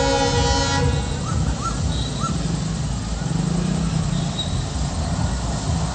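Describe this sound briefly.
Locomotive air horn sounding in the distance.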